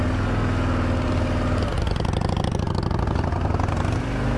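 Harley-Davidson Fat Boy 107's V-twin engine running at low speed under load through soft sand. Its revs dip briefly a little past three and a half seconds in, then pick up again.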